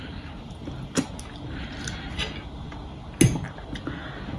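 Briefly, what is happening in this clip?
Mud crab shell being cracked and pulled apart by hand, giving scattered sharp cracks and clicks.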